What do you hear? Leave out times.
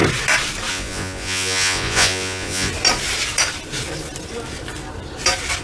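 Fingers mixing crumbly milk-peda dough (milk powder cooked with ghee and milk, with powdered sugar) by hand on a steel plate: a steady rubbing and scraping against the metal, broken by irregular sharp taps on the plate.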